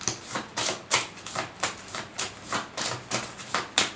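A deck of cards being shuffled by hand: soft, regular card slaps about three to four times a second.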